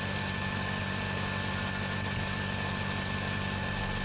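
A steady low hum with a thin, high, steady tone above it: a constant background drone in the recording. There is a small soft bump a little past two seconds in.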